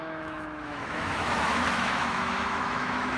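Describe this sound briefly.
Honda Civic hatchback with a naturally aspirated, high-compression non-VTEC B20B four-cylinder, breathing through a 4-2-1 header and Fujitsubo exhaust, accelerating hard through the gears.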